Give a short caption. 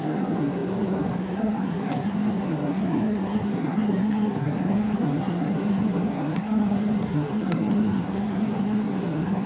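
Jewelry laser welding machine running with a steady, even hum. A few short sharp clicks come through it.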